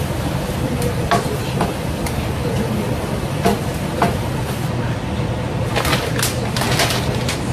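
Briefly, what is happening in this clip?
A spoon knocking and scraping against a nonstick sauté pan as steaks are stirred in a thick sauce, over a steady low hum.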